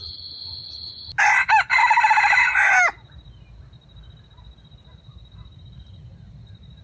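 A wild red junglefowl rooster crows once, a short crow of under two seconds about a second in. A faint steady high-pitched whine runs underneath.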